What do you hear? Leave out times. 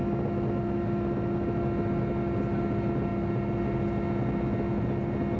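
Helicopter cabin noise: a steady, unchanging drone of engines and rotor, with a strong low hum and several higher steady tones, heard from inside the cabin.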